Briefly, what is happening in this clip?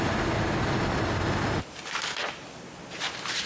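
Steady low rumble of a car heard from inside, driving.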